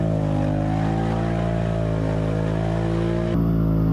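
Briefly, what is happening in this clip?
ATV engine running under load while the quad ploughs through a muddy water trench.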